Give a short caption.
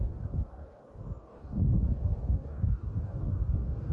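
Low, irregular rumbling and knocking on the camera's microphone from wind and handling as the camera is carried over rocks.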